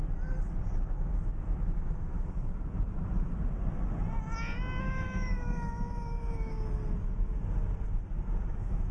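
Steady low road and engine rumble inside a moving vehicle, with a cat giving one long drawn-out meow, slowly falling in pitch, about four and a half seconds in, and a fainter call near the end.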